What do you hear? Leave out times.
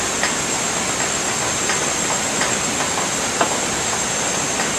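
Aerial tram gondola running along its steel cable.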